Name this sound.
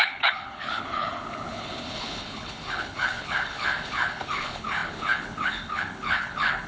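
turkey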